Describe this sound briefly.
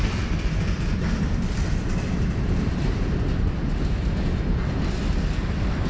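Freight train of covered grain hopper cars rolling past close by: a steady rumble of wheels on rail, with irregular clicks as the wheels cross rail joints.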